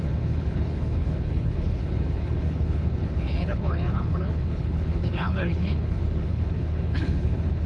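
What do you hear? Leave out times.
Steady low rumble of a car's engine and tyres heard from inside the cabin while cruising on a highway.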